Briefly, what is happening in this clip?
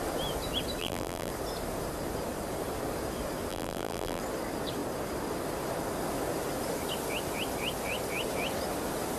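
Steady outdoor ambience with a low, rushing noise, and small birds calling now and then in quick trills of short high notes.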